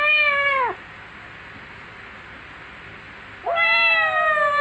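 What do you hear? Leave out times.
Kittens meowing at each other in a play fight.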